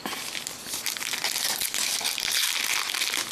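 Foil trading-card pack wrapper crinkling and tearing as it is opened by hand. It starts with a few soft clicks, then becomes a dense crackle from about half a second in and grows louder near the end.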